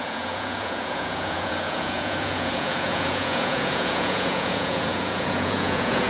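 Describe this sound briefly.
Class 156 diesel multiple unit running along the platform.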